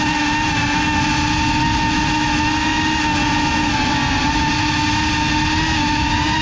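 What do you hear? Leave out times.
GEPRC CineLog35 cinewhoop's brushless motors and ducted propellers in flight, heard through the onboard GoPro.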